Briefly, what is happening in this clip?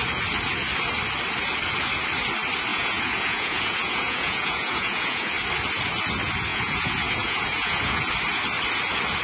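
Waterfall pouring into a plunge pool: a steady, unbroken rush of falling water.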